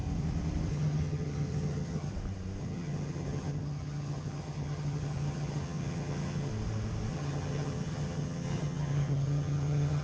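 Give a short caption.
Kawasaki Ninja H2's supercharged inline-four engine at low revs while riding, its pitch rising and falling gently several times as the throttle is rolled on and off, over a steady rush of wind.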